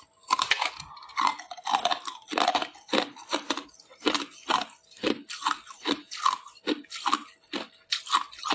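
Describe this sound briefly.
Hard clear ice being bitten and chewed.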